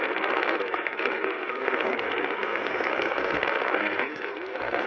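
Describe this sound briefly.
Static hiss from a Kaito Voyager Pro portable radio's speaker, held between about the low mids and the upper treble with a little crackle.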